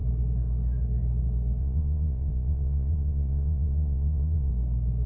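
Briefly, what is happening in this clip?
Refrigerator running, heard from inside the closed fridge: a steady low hum that does not change.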